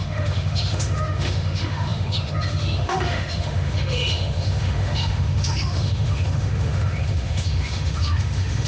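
Chickens clucking and calling, with scattered short chirps, over a steady low rumble.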